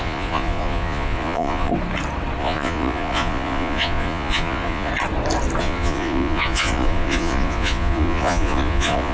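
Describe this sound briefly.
Close-miked chewing and mouth sounds: scattered wet clicks and smacks of someone eating.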